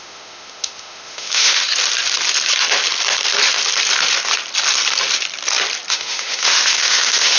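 Bubble wrap and a plastic bag crinkling and rustling as they are cut open and handled. The crinkling starts about one and a half seconds in, after a single short click.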